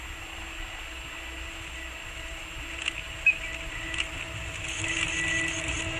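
EF64 DC electric locomotive approaching at the head of a passenger train, its running hum and rumble growing steadily louder as it nears. A few sharp clicks come around the middle.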